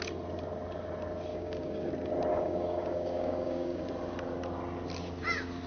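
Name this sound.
engine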